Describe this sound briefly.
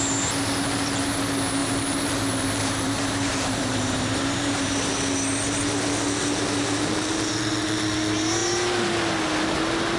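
FPV quadcopter's brushless motors and 5-inch propellers whining in flight.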